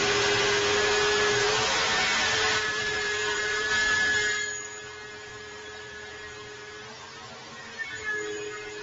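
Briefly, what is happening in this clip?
Bench-clamped electric drill spinning a wire wheel brush with a steady motor whine, while a small steel piece is pressed against the bristles with a loud scratchy brushing noise.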